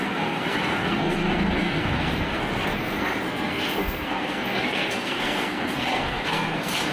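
A pack of dogs milling about on a tiled floor: a steady, dense clatter of claws and shuffling paws, with a few sharper clicks.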